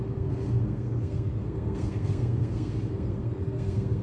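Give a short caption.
Steady low mechanical hum of pizzeria kitchen machinery, with a steady higher tone above it. Scattered light clicks and knocks from work at the counter come through it.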